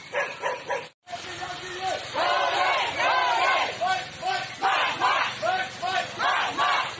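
Crowd of marching protesters chanting slogans together in a steady, repeating rhythm, with a sudden cut about a second in where one recording gives way to another.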